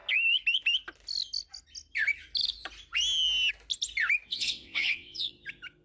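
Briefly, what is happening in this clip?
Hybrid Nias × Suren starling (jalak) singing continuously: a fast, varied run of slurred whistles, trills, chirps and clicks with mimicked phrases worked in.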